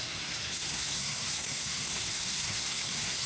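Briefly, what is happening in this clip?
Steady rushing water, an even hiss with no separate drops or knocks.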